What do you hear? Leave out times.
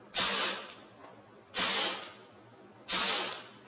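Umarex Legends M712 CO2 blowback BB pistol firing single shots in semi-auto, each a sharp pop. About twenty shots at an uneven pace.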